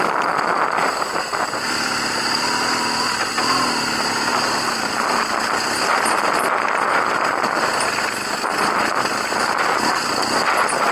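BMW HP2 Enduro's boxer-twin engine running as the bike rides a dirt track, mixed with rushing tyre and wind noise that swells in surges.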